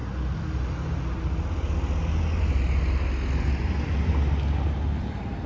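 Car driving past on the street close by: engine and tyre noise that builds near the end, over a steady low rumble.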